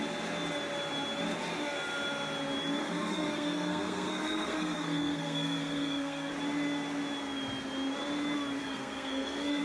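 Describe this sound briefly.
Upright vacuum cleaner running steadily over a rug, a high whine over a lower hum, its pitch wavering slightly.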